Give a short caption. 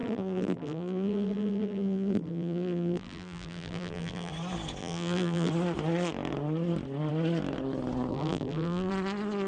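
M-Sport Ford Fiesta Rally2's 1.5-litre turbocharged three-cylinder engine driven flat out, revving hard with its pitch climbing and dropping over and over as it shifts gears and lifts through slides. The sound changes abruptly several times as it jumps between passes of the car.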